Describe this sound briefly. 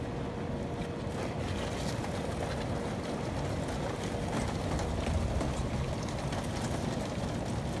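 Plastic fish crates and a load of langoustines (Norway lobsters) being handled on a steel table: scattered knocks and clatter over a steady rushing noise with a faint hum.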